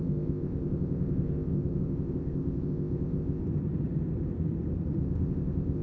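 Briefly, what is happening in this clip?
Airbus A321's IAE V2500 jet engines and rushing airflow heard inside the cabin: a steady, loud, low roar.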